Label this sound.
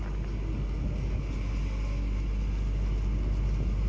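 telehandler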